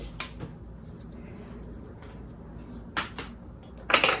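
Light handling noises at a workbench: a few soft clicks and a short rustle about four seconds in, as hands move over the opened scooter deck and its wiring.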